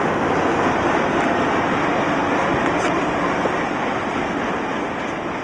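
Canadian National freight train's tank cars rolling past on the rails: a steady rumble of wheels on track with a few faint clicks, slowly fading away.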